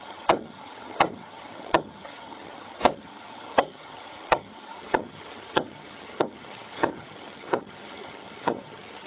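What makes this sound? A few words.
wood chopping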